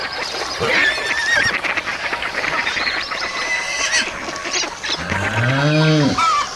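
A single loud, low moo that rises and then falls in pitch, about five and a half seconds in, from a young water buffalo, with higher chirping bird calls earlier on.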